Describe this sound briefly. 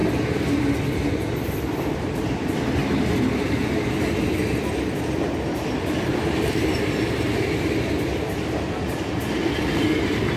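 A class 41 (060-EA) electric locomotive and its passenger coaches rolling past at close range, a loud steady rumble of wheels on rail.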